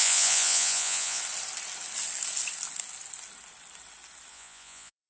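Water poured into a hot kadai of grated raw papaya frying in oil, sizzling loudly at first and dying down steadily as the water takes up the heat. The sound stops suddenly near the end.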